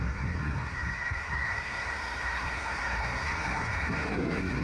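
An electric multiple-unit passenger train passes in the distance with a steady hum and a thin high whine, growing a little louder near the end. Wind buffets the microphone with low rumbling gusts.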